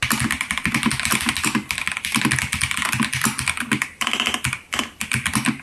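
Fast, continuous typing on a MIIIW BlackIO mechanical keyboard with linear Jellyfish switches: a dense run of key clicks, several strokes a second.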